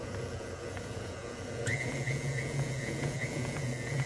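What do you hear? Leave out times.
Old KitchenAid stand mixer's motor running steadily as it mixes a stiff, dry bread dough.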